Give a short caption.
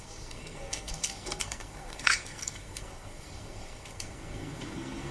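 A hen's egg being cracked against a glass mixing bowl: a few light clicks and taps.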